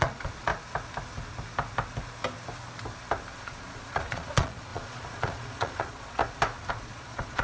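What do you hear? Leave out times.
Ground beef browning in a nonstick pot, stirred and turned with two wooden spoons: a steady sizzle under frequent quick clacks and scrapes of the wooden spoons against the pot, coming in clusters, with a steady low hum underneath.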